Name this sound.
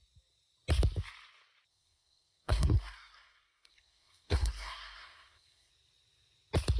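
rifle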